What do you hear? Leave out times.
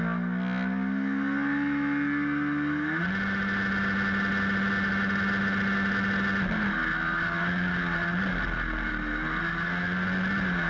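Onboard engine sound of a single-seat dirt-track racing buggy under hard throttle.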